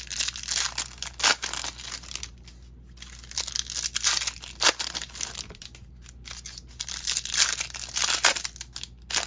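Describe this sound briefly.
Topps baseball card blaster boxes and their card packs being torn open by hand, wrapper material tearing and crinkling in irregular spurts with sharp crackles, over a steady low hum.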